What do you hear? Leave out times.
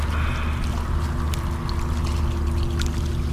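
Steady outdoor rumble of wind on the microphone and water washing against the rocks, with a faint steady hum underneath.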